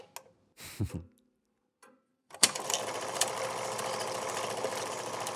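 A few short knocks, then a pause. About two and a half seconds in, a small machine starts with a click and runs with a steady, fast mechanical clatter over a steady hum.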